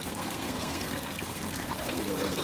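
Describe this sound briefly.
Water trickling steadily.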